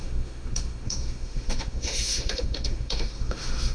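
Computer keyboard keys being typed and mouse buttons clicking, a scattered run of short, sharp taps, as a number is entered into a software field.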